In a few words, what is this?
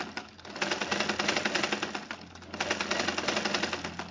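sewing machine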